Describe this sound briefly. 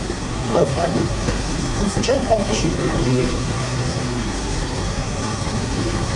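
Steady low machine hum in a workshop, with people talking now and then and a few faint clicks.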